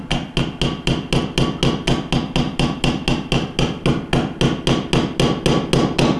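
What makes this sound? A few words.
hammer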